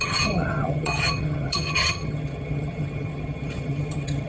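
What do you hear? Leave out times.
Metal spoon scraping and clinking against a ceramic bowl as beef and peppers are scraped out of it into a frying pan.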